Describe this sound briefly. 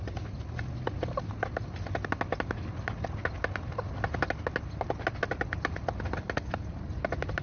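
Two chickens pecking seed from a clear plastic bowl.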